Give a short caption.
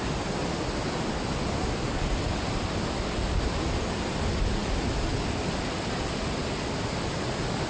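Mountain-stream waterfalls pouring over limestone rocks into pools: a steady, even roar of rushing water.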